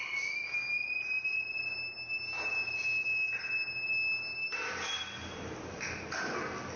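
Theremin holding a high, whistle-like tone that glides slowly upward, then levels off and cuts off suddenly about four and a half seconds in. Irregular rustling noise follows.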